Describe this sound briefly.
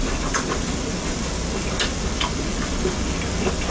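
Hanwoo beef, scallop and shiitake mushrooms sizzling on a ridged grill pan: a steady hiss with irregular sharp pops and ticks of spattering fat, and a couple of soft low thumps.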